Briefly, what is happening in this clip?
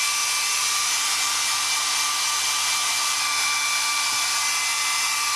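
Hand-held hair dryer running steadily, a constant high whine over the rush of air, blown over freshly airbrushed paint on a plastic model to dry it.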